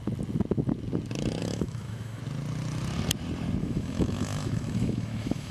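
Triton 450 SuperMoto quad's engine running hard off-road, its revs rising and falling as the throttle is worked, with a sharp click a little past halfway.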